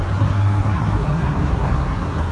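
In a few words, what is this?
wind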